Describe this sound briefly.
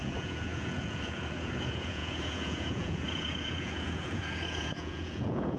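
Motorcycle riding along a road at speed: steady engine drone mixed with road and wind noise.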